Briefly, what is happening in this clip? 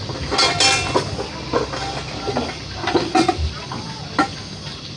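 A serving spoon knocking and scraping in a metal cooking pot as food is scooped out. The clinks are irregular, some ringing briefly.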